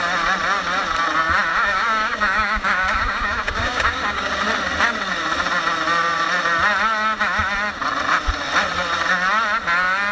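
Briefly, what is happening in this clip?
TM KZ10 125cc two-stroke single-cylinder shifter kart engine at racing speed, its pitch repeatedly climbing and dropping as it revs up on the straights and comes off the throttle for corners.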